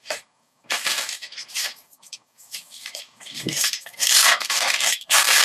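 Foil wrapper of a 2020 Topps Star Wars Return of the Jedi Black & White trading card pack crinkling and tearing as it is pulled open by hand. There are scattered rustles at first, and it is loudest in the last second and a half.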